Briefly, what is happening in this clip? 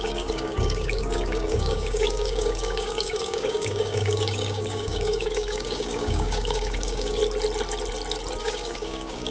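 Running water splashing steadily.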